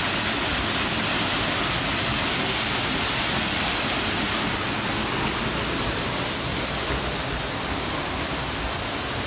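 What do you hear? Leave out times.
Shallow rocky stream running and splashing over stones.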